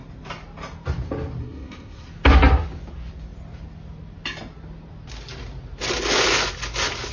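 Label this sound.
wax paper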